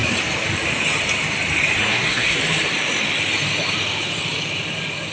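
Road traffic passing close by: motorcycles and a pickup truck going past with tyre hiss and engine rumble as an intercity coach pulls away, the noise slowly fading.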